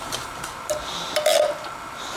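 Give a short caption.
Plastic spoon scooping wet canned dog food and scraping it into a metal bowl: a few scattered clicks and wet squelches.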